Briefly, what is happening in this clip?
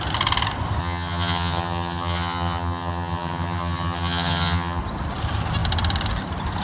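A flock of sandhill cranes calling, with several rolling, rattling calls coming in turns, over a low steady rumble.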